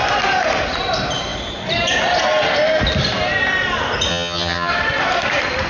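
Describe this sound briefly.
Basketball game in a gym: a ball bouncing on the hardwood court, with short high sneaker squeaks and players' shouts echoing around the large hall.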